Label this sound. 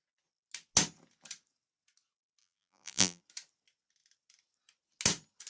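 staple gun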